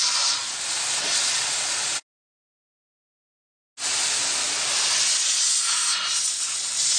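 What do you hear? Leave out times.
Sprayway Clean Jet 100 compressed-gas duster blowing through its extension straw: two long, loud hissing sprays.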